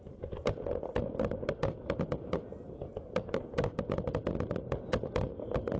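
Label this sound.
fireworks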